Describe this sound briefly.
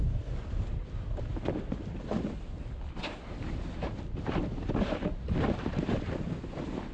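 Wind buffeting the microphone during a downhill run on snow.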